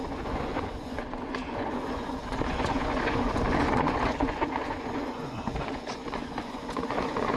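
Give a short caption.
Mountain bike riding fast down a dirt trail: a steady rush of tyre noise, drivetrain and frame rattle, and wind on the camera microphone.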